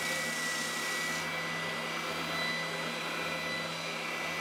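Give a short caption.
Scheppach OSM600 oscillating spindle and belt sander running with a steady high whine, quite loud.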